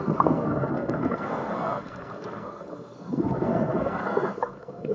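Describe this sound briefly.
Scuba diver's regulator breathing heard underwater.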